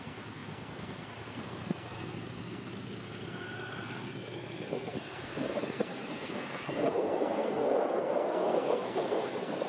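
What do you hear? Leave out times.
Motorcycle engine pulling away from a stop.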